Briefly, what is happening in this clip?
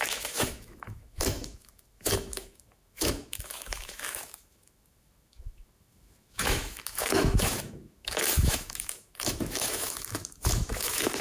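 Hands squeezing, stretching and folding pink glossy slime, giving irregular runs of sticky crackling and popping with a few short pauses.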